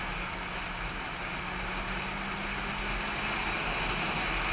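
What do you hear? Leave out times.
A vehicle's engine running at road speed under steady wind rush, its pitch rising and falling as the speed changes.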